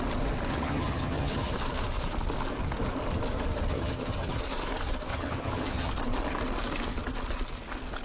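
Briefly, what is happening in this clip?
Mountain bike rolling along a dry dirt singletrack covered in fallen leaves: the tyres crunch over the leaves and the bike rattles, under a loud, fluctuating low rumble of wind on the microphone.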